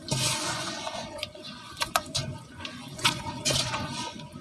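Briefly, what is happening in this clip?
Hands squishing and sloshing watery cement slurry in a basin: irregular wet splashes and squelches as lumps are squeezed and dropped back into the liquid.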